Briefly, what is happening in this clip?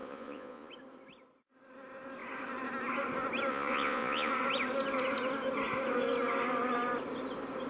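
Bees buzzing: a steady, wavering swarm hum with single bees' buzz rising and falling in pitch as they pass.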